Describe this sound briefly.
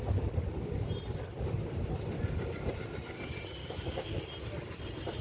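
Twin WDM-3D diesel locomotives (16-cylinder ALCO 251 engines) chugging under hard acceleration, heard from a coach window over the heavy rumble and clatter of the coach's wheels on the rails.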